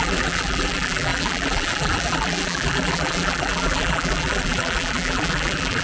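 Water pouring from stone spouts into a stone bathing pool: a steady splashing rush.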